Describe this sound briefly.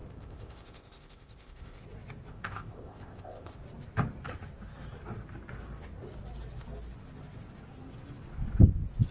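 A small geared steel shaft from a Hasler Bern railway speedometer being scraped and scrubbed clean by hand with a pointed tool, in runs of fine scratching strokes and small clicks.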